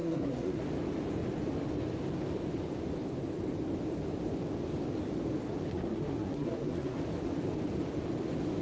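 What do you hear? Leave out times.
Steady low rush of wind and breaking sea surf, unbroken throughout.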